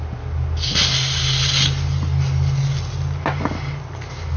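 Butane hissing for about a second from the refill can's nozzle at the torch lighter's fill valve, followed by two light knocks about three and a half seconds in, under a steady low hum.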